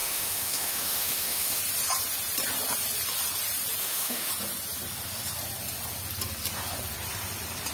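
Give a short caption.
Raw mutton pieces sizzling in hot oil and masala in an aluminium kadai as they are stirred, a steady frying hiss with occasional clicks of the spatula against the pan.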